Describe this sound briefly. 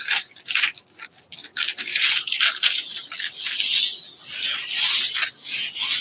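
Hands rubbing back and forth over a sheet of paper laid on an inked gel printing plate, burnishing it to pull a print.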